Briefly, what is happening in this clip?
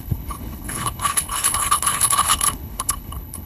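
Hex driver turning small screws into an RC car's differential case.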